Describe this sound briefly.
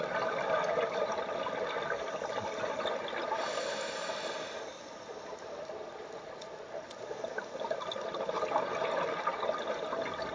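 Scuba diver breathing through a regulator underwater.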